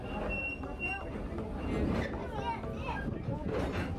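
Steady rumble of an open tour-train car rolling along its track, with people's voices talking over it.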